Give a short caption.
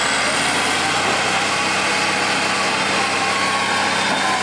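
Crawler bulldozer's diesel engine running steadily under load.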